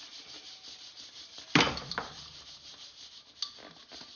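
Baked doughnuts tumbling in spiced sugar inside a large stainless steel mixing bowl as it is swirled and tossed: a soft rubbing, with one sharp knock about two seconds in and a few lighter clicks near the end.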